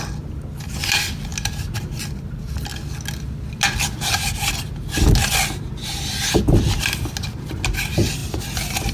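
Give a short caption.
Plastic drinking straw batted about by a cat on a tile floor and against a door: irregular light clicks, taps and scrapes.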